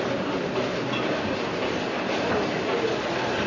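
Steady, loud street din with faint voices in the background.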